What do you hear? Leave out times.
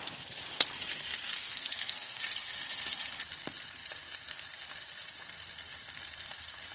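Burger patties sizzling in a frying pan over a wood fire.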